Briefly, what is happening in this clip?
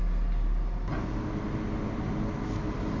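JCB 3CX Stage V backhoe loader's diesel engine running steadily, heard from inside the cab while the backhoe arm is worked on the joysticks.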